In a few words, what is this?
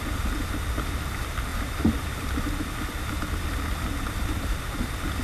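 badger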